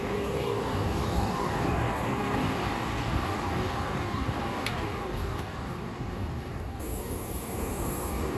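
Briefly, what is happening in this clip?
Street traffic at a busy city intersection: a city transit bus driving off and cars passing, with steady engine and tyre noise that swells as vehicles go by.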